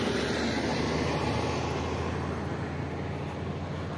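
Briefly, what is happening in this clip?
Heavy truck driving past on the highway.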